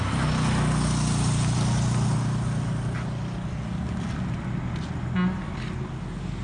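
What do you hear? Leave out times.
Motorcycle riding along the road.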